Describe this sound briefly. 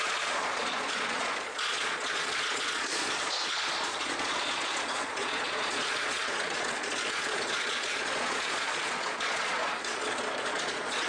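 Many marbles rolling and clattering down a plastic Duplo-block marble run: a dense, unbroken rattle of small clicks.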